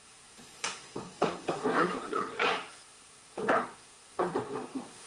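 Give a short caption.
Cordless drill with a Forstner bit boring through a wooden board.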